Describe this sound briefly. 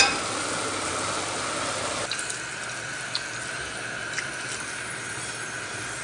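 Milk poured in a thin stream into a pot of simmering broth, a faint liquid trickle.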